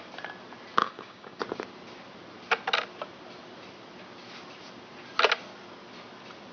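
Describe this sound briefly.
Plastic clicks and knocks from handling a countertop denture and toothbrush cleaner, as its toothbrush holder is taken out of the front slot and a toothbrush is fitted in. The clicks come irregularly, singly and in small clusters, with long quiet gaps between them.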